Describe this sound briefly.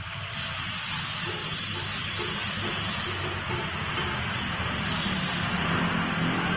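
A steady, loud rushing noise like a jet or a large fan, with a low rumble underneath.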